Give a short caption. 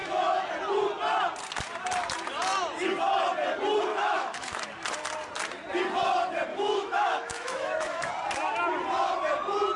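Crowd of protesters shouting in a street clash.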